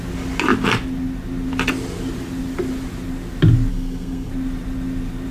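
Light clicks and knocks of a plastic reagent bottle against a glass burette and lab glassware while the burette is refilled with sodium hydroxide solution. The sharpest clicks come in a cluster about half a second in, followed by a few single knocks, the last a duller thump, all over a steady low electrical hum.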